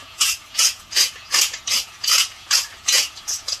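Hand-twisted pepper mill grinding black pepper: a regular run of short gritty crunches, about two or three a second, stopping just before the end.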